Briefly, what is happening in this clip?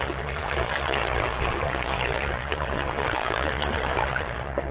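Shallow seawater sloshing and splashing softly and unevenly as someone wades and gropes with his hands through water and mud among mangrove roots.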